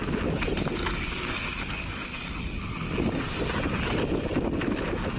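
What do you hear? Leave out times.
Mountain bike riding fast down a dirt singletrack: tyres rumbling over packed dirt and the bike rattling over bumps, with wind buffeting the microphone.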